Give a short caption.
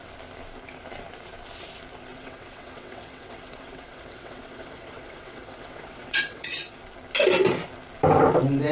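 Seafood and tomato sauce cooking in a clay pot over the fire: a faint, steady hiss.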